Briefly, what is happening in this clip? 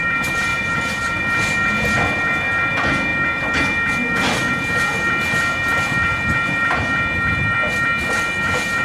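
Freight train wagons rolling slowly over a level crossing.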